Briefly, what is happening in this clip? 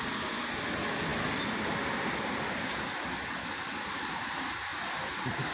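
SEPTA Silverliner IV electric multiple-unit commuter train rolling past on the far track, a steady rumble of wheels on rail.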